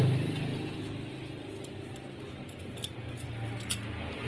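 Light metal clinks of steel pins and a motorcycle clutch gear being handled and fitted into place by hand, over a steady low hum.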